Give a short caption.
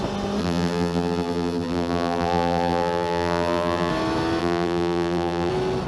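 Racing sidecar outfit's engine heard from on board at full race pace.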